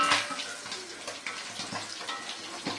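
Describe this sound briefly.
Catfish deep-frying in hot oil in a steel wok: a steady sizzle, with metal spatula and skimmer clinks and scrapes against the wok as the fish are turned.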